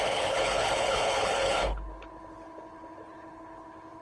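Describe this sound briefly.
Air rushing into a space station airlock during repressurization.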